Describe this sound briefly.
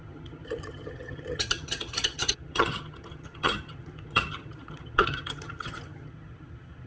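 Glassware clinking: ice cubes knocking against a glass pitcher and the pitcher set down on a stone countertop, in bunches of sharp clinks, one with a brief ringing tone.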